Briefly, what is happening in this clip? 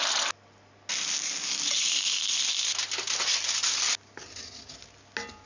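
Rice and oil sizzling loudly in a hot cast iron skillet as saffron water is poured in.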